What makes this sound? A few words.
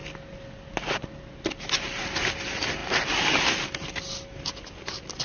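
plastic packaging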